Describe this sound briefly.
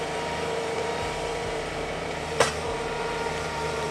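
Ditch Witch stand-on mini skid steer's engine running under load while it drags a heavy log across loose dirt.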